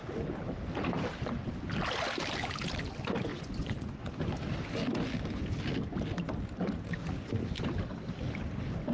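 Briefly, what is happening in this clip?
Boat noises on the water: scattered irregular knocks and splashing over a noisy background.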